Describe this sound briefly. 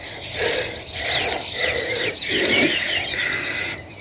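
Birds singing and chirping throughout, with animal bleating at times.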